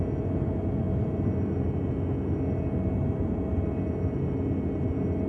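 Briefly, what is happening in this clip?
MAN NG 273 T4 articulated city bus's LPG engine running steadily, with a faint whine that holds one pitch and wavers only slightly.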